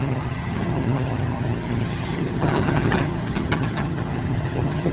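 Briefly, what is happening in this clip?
Large hydraulic excavator working: the diesel engine runs steadily under load, its note shifting a few times, with sharp clanks and knocks from the digging now and then.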